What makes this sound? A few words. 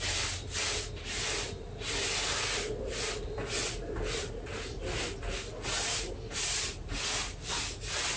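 paint sponge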